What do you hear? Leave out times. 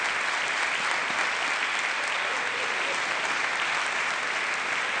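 A large audience applauding without a break.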